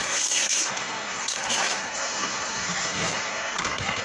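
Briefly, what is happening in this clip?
Rustling with scattered clicks and knocks.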